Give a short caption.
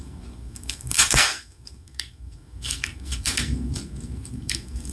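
A thin blade slicing through packing tape and corrugated cardboard on a comic book mailer.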